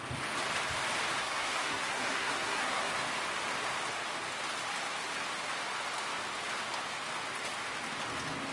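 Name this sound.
rain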